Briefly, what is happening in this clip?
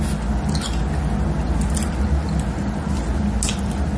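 Eating baked chicken wings: chewing with scattered small wet mouth clicks and smacks.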